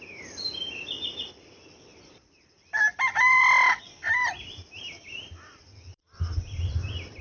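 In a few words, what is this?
rooster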